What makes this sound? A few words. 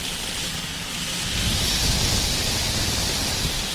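microlight aircraft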